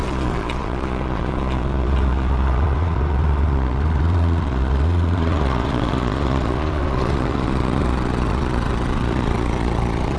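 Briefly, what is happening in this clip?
Motor vehicle engine running steadily while driving, a continuous low drone under road noise.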